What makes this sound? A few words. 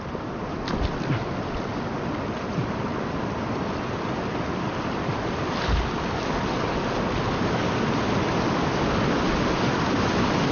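river rapid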